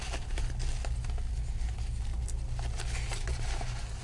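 Paper cards and ephemera being handled and slid into a zippered wallet's pocket: scattered small clicks and soft rustles over a steady low hum.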